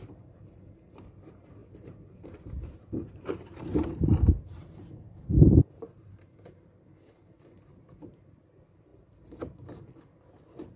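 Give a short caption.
Stiff calendar paper rustling and crinkling in bursts as a paper bag is handled and its cord handles are threaded through the punched holes.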